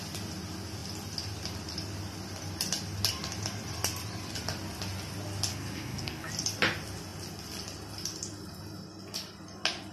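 Hot oil in a steel pot crackling with sparse sharp pops as dry red chillies and crushed small onions fry for a tempering. A faint steady hum runs underneath.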